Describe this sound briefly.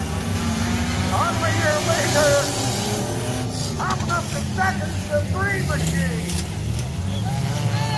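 Several race car engines running and revving as the cars race round a dirt figure-8 track, their pitch rising and falling over and over as they speed up and slow down.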